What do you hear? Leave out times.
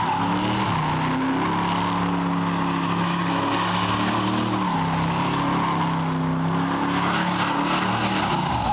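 Chevrolet Malibu engine revving hard and wavering up and down while its rear tyres spin and squeal in a long burnout.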